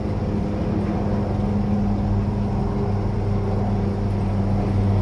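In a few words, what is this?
machine hum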